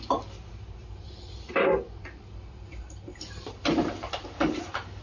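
Handling knocks from painting gear being set up: a paint tin and a roller going into a plastic paint tray. One sharp clunk about one and a half seconds in, then a few softer knocks near the end.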